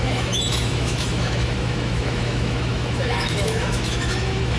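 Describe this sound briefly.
Steady low hum of a large gym's ventilation.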